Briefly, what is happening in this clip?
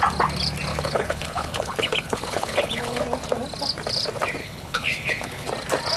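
A flock of ducklings peeping and pecking at crumb feed in a plastic feeder tray: many short high peeps mixed with quick clicks of bills on the dish.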